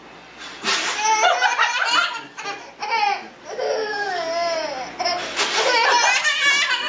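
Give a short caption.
A toddler laughing hard, mixed with adults laughing, in several bursts with short pauses between.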